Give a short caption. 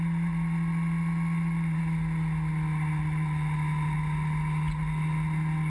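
Motorcycle engine running at a steady cruising speed, with wind rushing over the microphone.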